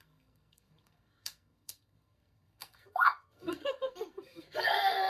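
A few sharp slaps and squelches of thick slime in a bathtub, then children squealing and laughing, loudest near the end.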